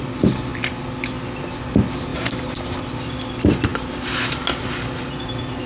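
A small bare circuit board handled by fingers and set against a workbench: a few sharp knocks and clicks, the loudest about half a second and nearly three and a half seconds in. Under them runs a low steady hum.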